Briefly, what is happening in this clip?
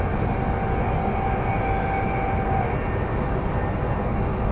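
Steady running noise of a Transperth B-series electric multiple unit at speed, heard from inside the carriage.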